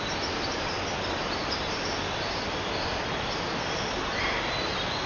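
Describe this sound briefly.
Rainforest stream running with a steady, even rush of water. Faint high chirping calls sound over it through most of the stretch.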